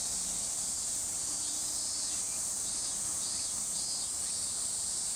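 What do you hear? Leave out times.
Insects singing in a steady, high-pitched chorus that never lets up, with a rapid pulsing trill running through it.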